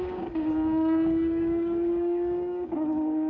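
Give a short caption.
1990s Formula 1 car accelerating away at full throttle, its high-pitched engine note climbing steadily and dropping a little at each of four quick upshifts.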